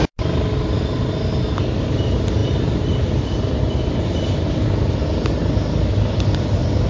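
Steady low outdoor rumble, cut off briefly about half a second in. Faint high chirps sound about twice a second for a couple of seconds in the middle.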